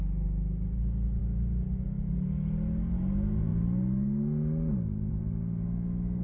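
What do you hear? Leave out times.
2021 Porsche 718 Cayman GT4's 4.0-litre flat-six through Soul over-axle exhaust pipes with the exhaust valves held open, heard from the cabin with the windows down.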